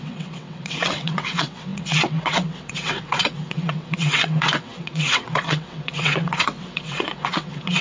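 Pokémon trading cards being flipped through by hand, each card slid from the front of a pack's stack to the back. This makes faint, irregular soft clicks and swishes, a couple every second, from about half a second in.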